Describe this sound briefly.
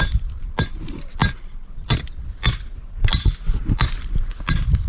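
Repeated sharp strikes of a metal hand tool, each with a short metallic ring. A few spaced blows come first.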